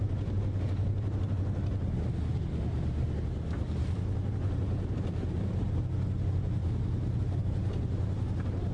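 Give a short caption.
Swamp buggy engine running steadily under way, a constant low drone, with wind buffeting the microphone.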